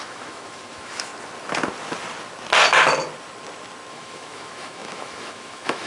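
Pug puppy scuffling about on a towel on a wooden floor: scattered light clicks and knocks, the loudest a sharp double knock with a brief rustle about two and a half seconds in.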